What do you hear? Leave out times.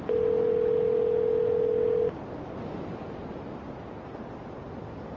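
Telephone ringback tone.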